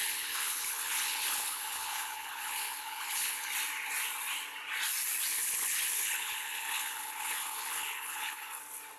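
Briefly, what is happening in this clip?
A spatula stirs and scrapes a creamy broccoli-and-chicken mixture around a square nonstick pan, with the hot food sizzling.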